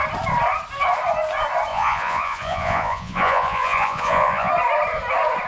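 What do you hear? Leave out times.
A pack of rabbit-hunting beagles baying continuously, several dogs' voices overlapping: the pack giving chase on a rabbit's track.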